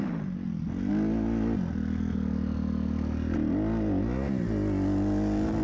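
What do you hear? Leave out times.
Kawasaki 250cc dirt bike engine being ridden hard, its revs rising and falling again and again as the throttle is worked.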